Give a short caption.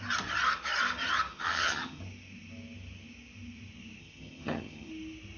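A metal spoon stirring Turkish coffee in a stainless steel cezve, with quick scraping strokes against the metal pot.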